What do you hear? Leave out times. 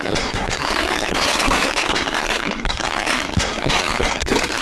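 A 25-shot consumer fireworks cake firing.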